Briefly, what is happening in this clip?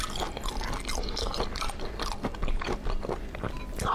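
Close-up eating sounds: biting and chewing whole marinated prawns in their shells, a dense run of wet crackling clicks with louder mouthfuls now and then.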